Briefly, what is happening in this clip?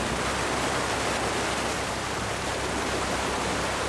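Foaming white-water wake churned up behind a fishing boat running under way: a loud, steady rush of water, with a low engine hum underneath.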